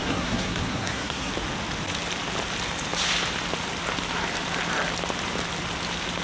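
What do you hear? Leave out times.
Heavy rain falling steadily on a wooden deck and tent fabric, with scattered short rustles and crinkles of a nylon tent fly being pulled over a pop-up tent.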